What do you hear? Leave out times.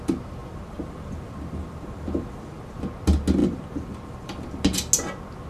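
Steel spring pin and hinge at the side pivot of a visored barbute being worked by hand to free the visor: scattered small metallic clicks and taps.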